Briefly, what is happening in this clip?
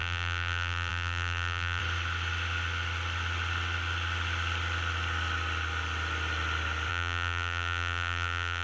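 Paramotor engine and propeller running steadily in flight: a constant low drone with a higher whine over it, its pitch shifting slightly now and then.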